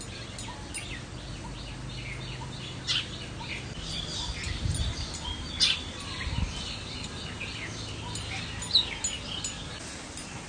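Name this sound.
pouring liquid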